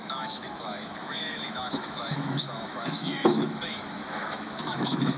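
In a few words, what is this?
voices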